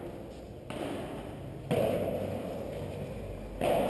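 Padel ball hits in a rally: three sharp knocks about a second or two apart, the last two the loudest, each echoing in a large hall.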